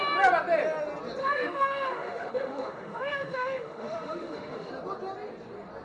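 Several people talking at once: overlapping voices and chatter, louder in the first second or so.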